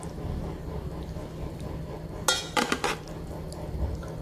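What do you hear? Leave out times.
Metal spoon stirring instant noodles and sauce in a coated cooking pot, scraping and clinking against the pot's sides and bottom.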